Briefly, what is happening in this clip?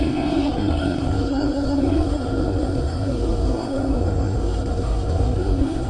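Electric RC airplane's motor and propeller buzzing in flight, a steady pitched drone that wavers slightly in pitch as the plane moves, over a low rumble.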